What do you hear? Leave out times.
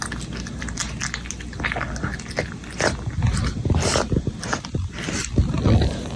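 Serval chewing a mouse: faint, irregular wet crunches and small clicks of bone and flesh between its teeth.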